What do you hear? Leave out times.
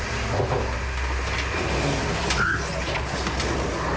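Running noise of a moving ICRm passenger coach heard in the vestibule between coaches: a loud, steady low rumble from the wheels and gangway.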